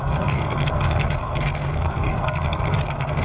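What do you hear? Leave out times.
Wind rushing over the microphone of a GoPro mounted on a road bike while riding, a loud, steady rumble.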